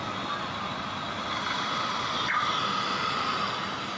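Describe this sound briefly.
Steady roadside traffic noise: an even hum of engines running close by.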